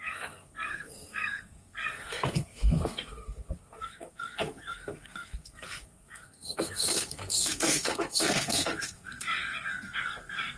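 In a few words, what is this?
crow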